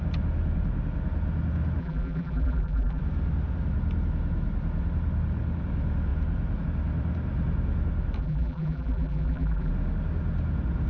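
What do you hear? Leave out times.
Fishing boat's engine running steadily at idle, a low even drone, with a few faint sharp clicks.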